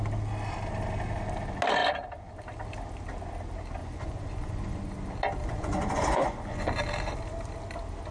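A tow vehicle's engine running low and steady as it drags a Toro riding mower out of a pond on a heavy chain, with four sharp clanks of chain and mower, the loudest about one and a half seconds in and about six seconds in.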